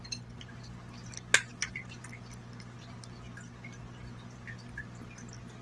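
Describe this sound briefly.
A cat eating off a glass plate.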